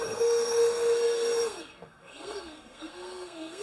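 Electric ducted fan running with a steady high whine and hiss, then throttled back: the pitch drops and wavers for about two seconds before it spools back up near the end.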